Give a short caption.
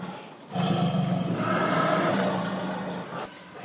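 Loud, long, low-pitched animal calls, three or four in a row with short breaks.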